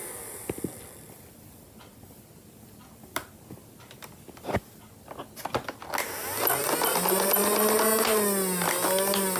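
Motorized Nerf blaster's flywheel motors spinning up with a rising whine about six seconds in, holding, dipping once, then winding down near the end. Scattered handling clicks come before it.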